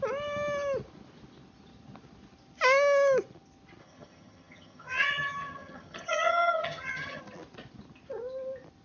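House cats meowing to beg for food: six drawn-out meows, the loudest about two and a half seconds in.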